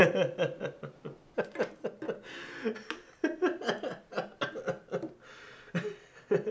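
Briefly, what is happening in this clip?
A man laughing in long, rapid bursts with breaths between them.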